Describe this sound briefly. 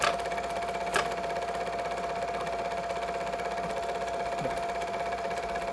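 Double 8 film projector running steadily.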